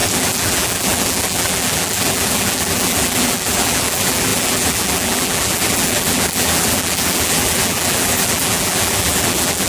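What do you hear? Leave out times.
Heavy rain falling steadily: a dense, even hiss with many scattered, close drop splats.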